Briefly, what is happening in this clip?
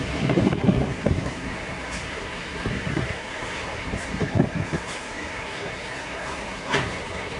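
Double-stacked container wagons of a long freight train rolling past, wheels clattering over the rails with a high wheel squeal that comes and goes.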